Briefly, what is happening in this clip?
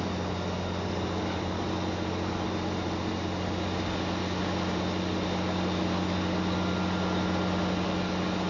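Diesel engine of a cabover semi truck running steadily at highway cruise, a constant low drone with tyre and wind noise.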